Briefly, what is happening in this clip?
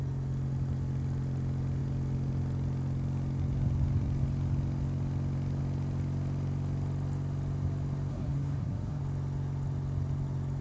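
Kawasaki W800's air-cooled parallel-twin engine running through its stock exhaust at a steady cruise on the open road.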